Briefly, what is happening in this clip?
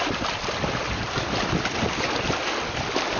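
Wind buffeting the microphone in uneven gusts over small waves lapping against a rocky shore.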